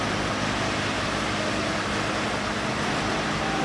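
Diesel engine of a MAN concrete mixer truck running steadily as the truck drives slowly along a road.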